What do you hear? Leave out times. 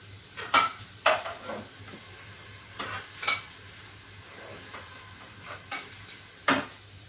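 A metal spoon clinking against a pan: a dozen or so sharp, irregularly spaced clinks as fried sweets are lifted out one at a time and dropped into sugar syrup.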